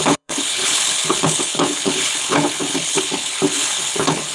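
Wooden spatula stirring and scraping thick tomato masala in a frying pan over a steady sizzle, with repeated scrapes and taps a few times a second. The tomatoes have cooked down dry and the spices are being lightly fried in. The sound drops out briefly about half a second in.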